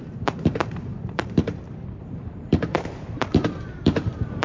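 Aerial fireworks display: an irregular string of sharp bangs as shells launch and burst. There is a short lull about two seconds in, then the bangs come faster.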